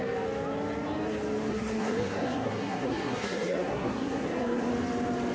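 Several winged micro sprint cars running together on a dirt oval, their engines overlapping in a steady drone with pitches drifting only slightly and no hard revving.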